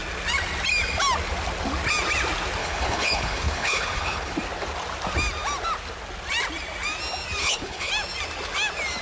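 Waterfowl calling: many short, arching calls, some overlapping, coming thick and fast near the start and again in the second half, over a faint low steady hum.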